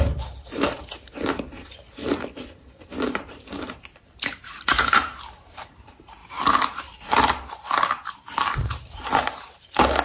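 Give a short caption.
Clay rolls being bitten and chewed close to the microphone.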